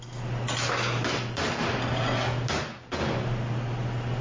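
Clutch plates clinking and knocking against each other and against the steel drum as a transmission clutch pack is worked out of its clutch drum: several sharp metallic knocks in the first three seconds, over a steady low hum.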